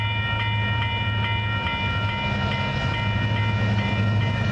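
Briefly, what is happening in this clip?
Railroad grade-crossing bell ringing steadily with rapid repeated strikes.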